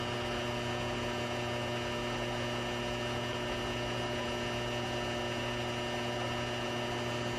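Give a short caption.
A Cooper Lighting 400-watt high-pressure sodium flood light running lit, giving a steady electrical hum from its ballast.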